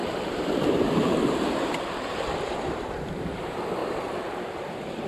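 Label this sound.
ocean waves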